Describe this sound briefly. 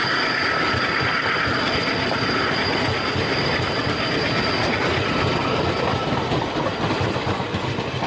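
Passenger train coaches passing close by at speed: a steady rolling roar with rapid clickety-clack of wheels over rail joints, and a thin wheel squeal that comes and goes.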